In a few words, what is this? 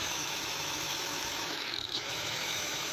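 angle grinder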